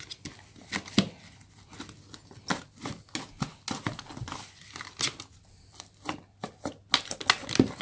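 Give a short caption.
Hand kneading and squeezing thick, fluffy shaving-cream slime in a plastic tub.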